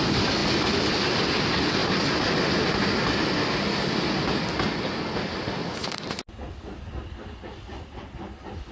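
Vintage railway carriages rolling past close by, their wheels clattering over the rail joints, fading as the train runs away. About six and a half seconds in, the sound cuts off abruptly into a much quieter stretch with a faint regular beat.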